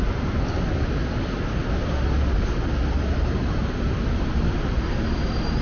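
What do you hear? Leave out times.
Steady low rumble of city street traffic beneath an elevated subway line.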